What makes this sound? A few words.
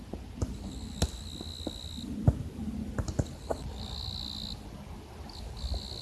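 cricket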